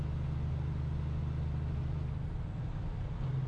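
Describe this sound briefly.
Diesel engine of a heavily loaded semi truck pulling steadily under load, heard from inside the cab.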